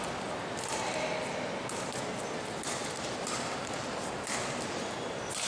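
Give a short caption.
Badminton rally.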